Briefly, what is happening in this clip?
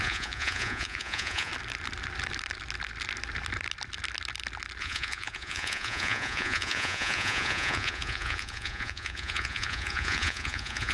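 Wind and rain spray crackling and rushing over a kart's onboard camera on a wet track, with the kart's engine faintly heard underneath as tones that rise and fall.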